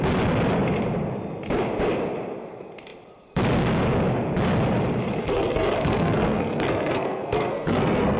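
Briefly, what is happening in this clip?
Mascletà firecrackers (masclets and tracas) exploding in a rapid, continuous, very loud barrage.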